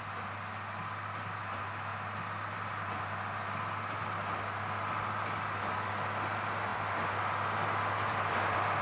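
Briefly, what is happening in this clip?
Ford 8830 tractor's turbocharged six-cylinder diesel running under load as it pulls a New Holland BB940 large square baler past.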